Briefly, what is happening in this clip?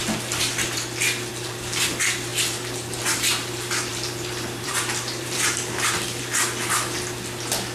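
Three-week-old Labrador puppies eating gruel from shallow pans, with many small wet clicks and smacks of lapping.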